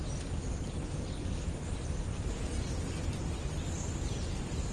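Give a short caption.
Short, high bird chirps scattered through the first two-thirds, over a steady low outdoor rumble.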